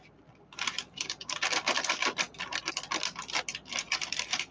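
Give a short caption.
Plastic bag of shredded cheese crinkling and rustling as it is handled and shaken out over a mixing bowl. It comes in two spells of rapid crackling.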